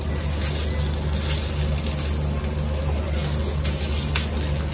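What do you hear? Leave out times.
Potato tikkis frying in desi ghee on an iron tawa, a steady sizzle and crackle with scattered light taps and scrapes of a metal spatula as they are turned, over a continuous low hum.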